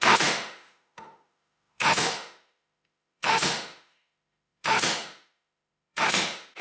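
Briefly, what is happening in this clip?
Power staple gun firing staples through upholstery fabric into a wooden chair frame.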